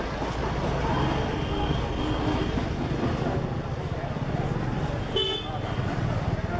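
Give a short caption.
Busy street-market din of many voices and traffic.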